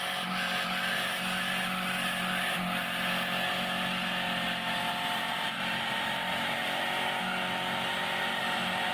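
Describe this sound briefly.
Off-road pickup's diesel engine held at high revs under heavy load, grinding through a mud pit and pouring black smoke.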